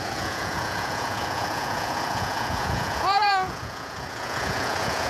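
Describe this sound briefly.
Road traffic passing close by.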